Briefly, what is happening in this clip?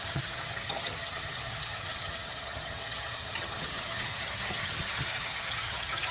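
Spiced onion-tomato masala with chopped summer squash (chappan kaddu) sizzling steadily in a pan.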